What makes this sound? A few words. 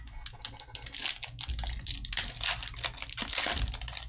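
foil wrapper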